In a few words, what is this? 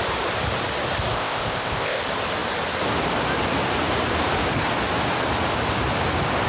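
ocean waves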